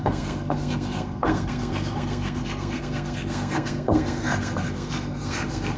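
Chalk scratching across a blackboard as words are written, with a few sharper taps of the chalk against the board.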